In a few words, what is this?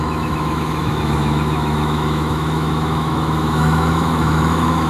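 tractor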